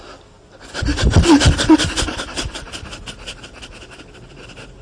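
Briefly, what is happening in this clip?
A man weeping close to a microphone.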